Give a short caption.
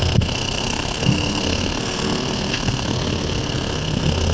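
Regner Vincent gas-fired live-steam garden railway locomotive running.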